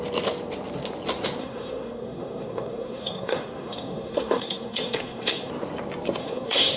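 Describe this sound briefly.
Kitchen knife cutting a blue runner fillet off the backbone on a wooden cutting board: small scraping and clicking as the blade works along the bones.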